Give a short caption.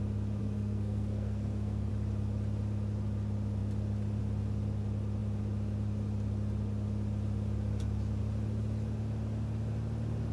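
Cessna 210's six-cylinder piston engine and propeller droning steadily in cruise descent, heard from inside the cockpit.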